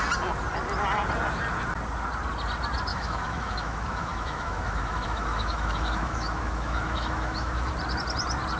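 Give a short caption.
A large flock of geese honking, many calls overlapping in a steady chorus, with single louder calls standing out now and then.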